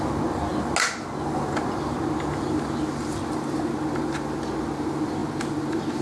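A single sharp shot from a homemade pre-charged pneumatic airgun about half a second in, over a steady low hum.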